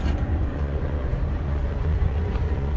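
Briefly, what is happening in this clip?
Steady low rumble of a truck engine running, with three short clicks.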